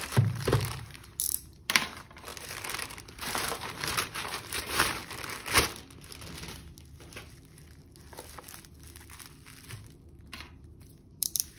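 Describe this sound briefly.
Plastic courier mailer bag crinkling and tearing as it is opened.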